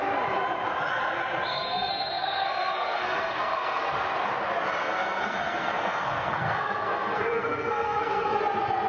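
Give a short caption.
A handball bouncing on the hardwood floor of a sports hall as players dribble during play, with voices echoing through the hall.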